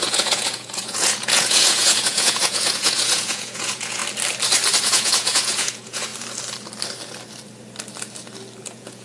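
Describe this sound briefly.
Clear plastic zip-top bag crinkling as it is handled and shaken with a dry mix inside, in uneven bursts.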